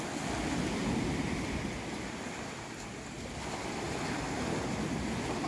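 Sea waves breaking and washing in over the shore, a continuous surf rush that eases a little about halfway through and then builds again.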